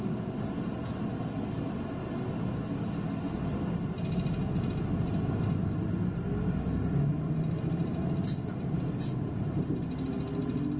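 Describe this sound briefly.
City route bus engine running steadily, heard from inside the bus.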